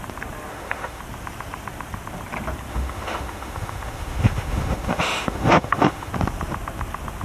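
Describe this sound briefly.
Irregular knocks, thuds and rustling from a camera being handled and carried through the rooms of a house, with a few sharper bangs in clusters.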